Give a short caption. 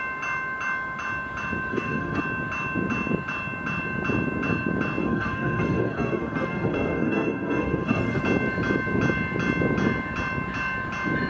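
VIA Rail passenger train led by a P42DC diesel locomotive approaching, while a bell rings rapidly and steadily throughout.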